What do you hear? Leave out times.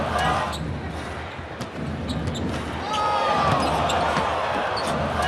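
Live basketball game sound: a ball dribbled on a hardwood court, with short sharp bounces over a steady crowd murmur.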